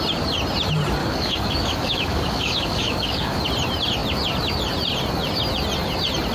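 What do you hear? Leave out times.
Chickens peeping.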